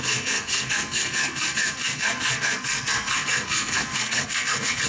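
Hacksaw cutting stainless steel tubing clamped in a bench vise, in fast, even strokes of about five a second. The sawing stops just at the end with a brief high ring.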